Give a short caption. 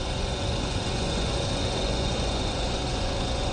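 A Ural Gear Up sidecar motorcycle's air-cooled flat-twin engine running steadily while cruising.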